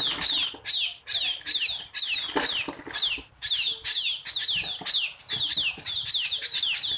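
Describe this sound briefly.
Munia (emprit) fledglings begging for food: a dense stream of rapid, high-pitched chirps with only brief breaks, the calls of hungry chicks waiting to be hand-fed.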